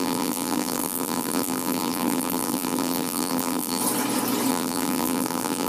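Small aquarium filter running: a steady trickle and fizz of moving water over a low, even hum.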